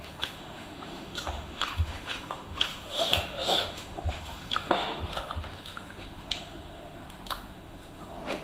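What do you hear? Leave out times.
Fingers squishing and mixing rice and dal on a plate, heard as soft, scattered wet clicks, along with chewing and lip-smacking.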